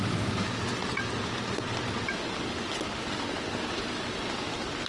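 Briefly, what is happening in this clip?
Scattered sharp clicks and light knocks of metal dalgona-making tools, the stirring stick on the small ladle and tools on the steel tray, over a steady background hum.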